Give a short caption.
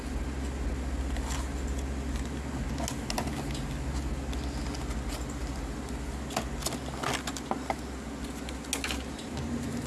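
Stiff clear plastic blister packaging being pried and peeled off a cardboard toy card by hand.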